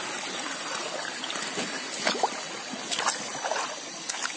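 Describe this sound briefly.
Shallow stony forest stream trickling and burbling over rocks.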